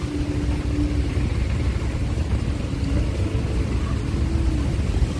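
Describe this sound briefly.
Strong wind buffeting the microphone, a steady low rumble, with a faint hum coming and going at times.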